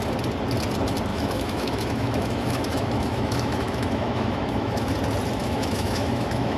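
Steady background noise with many faint, light clicks and scratches scattered through it, from kittens' paws and claws scrabbling on a rubber flip-flop and a tile floor.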